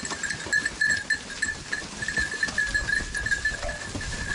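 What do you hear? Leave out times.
A herd of goats bleating and bustling as they crowd out of their pen.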